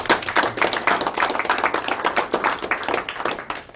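A small audience clapping: a few seconds of dense, irregular hand claps that stop just before the end.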